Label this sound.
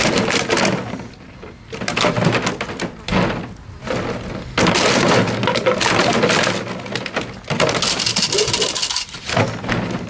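plastic bottles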